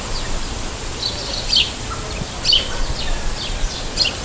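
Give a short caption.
Forest ambience: many short, high bird chirps and calls scattered throughout over a faint low rumble, which swells briefly a few times.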